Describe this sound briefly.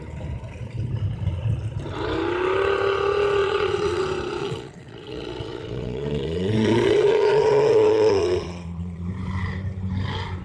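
Off-road SUV engine revving hard as it churns through deep mud, rising and falling in pitch in several long pulls.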